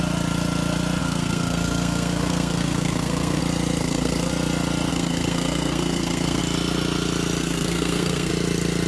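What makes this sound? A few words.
engine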